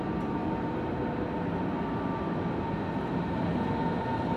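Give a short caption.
Berlin S-Bahn class 481 electric train approaching along the platform.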